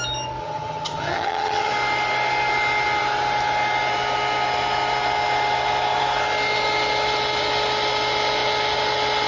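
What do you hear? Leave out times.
Small handheld heat gun running, shrinking heat-shrink tubing over the LED's wire leads.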